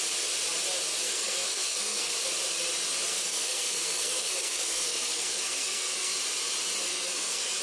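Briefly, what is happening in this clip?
A steady, unbroken hiss of rushing air at an even level, with faint murmuring voices underneath.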